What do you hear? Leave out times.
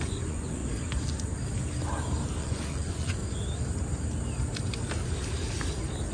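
Insects chirring steadily.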